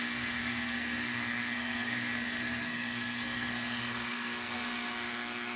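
Ryobi One+ 18-volt cordless pressure washer running at full pressure: a steady electric pump-motor hum under the constant hiss of the water jet spraying onto a carpet floor mat.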